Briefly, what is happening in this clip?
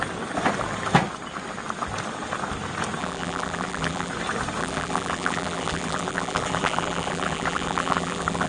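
Spicy pork lung curry boiling in a large stainless steel pot: a steady crackle of popping bubbles.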